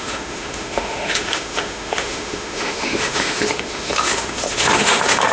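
A person chewing a mouthful of fried chicken sandwich, heard as scattered small wet mouth clicks and soft crunches.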